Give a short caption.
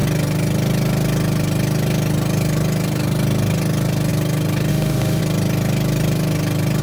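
A small boat's engine running at a steady speed, a loud, even low hum that does not change.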